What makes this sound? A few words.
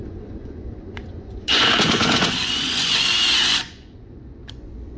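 power drill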